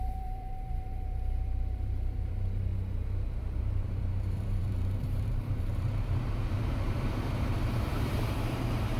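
Newly replaced blower fan in a 2012 Chevrolet Impala's dash starting up, its rush of air building gradually as the fan speed is turned up, over a steady low hum. A thin steady tone stops about two and a half seconds in.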